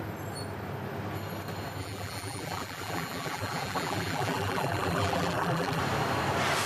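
KiHa 40 diesel railcar under way: steady engine drone and the running noise of wheels on rail, with a brief hiss near the end.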